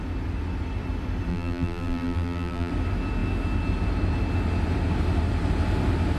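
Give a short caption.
Heavy freight train, an M62 diesel locomotive hauling flat wagons loaded with steel blocks, rolling past on the rails. Its low rumble builds steadily louder, and faint thin high tones sit above it.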